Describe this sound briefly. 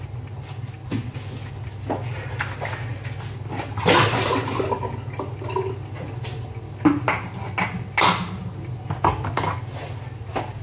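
Pots, pans and cutlery being handled while cooking: scattered knocks and clinks.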